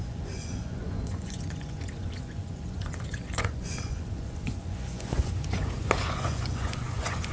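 Metal spoon stirring thin flour-and-coconut-milk batter in a plastic bowl: wet stirring sounds with scattered light clicks of the spoon against the bowl, over a steady low hum.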